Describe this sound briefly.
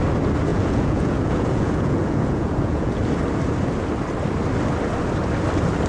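Ocean surf breaking on a beach, the wash swelling and fading in long surges.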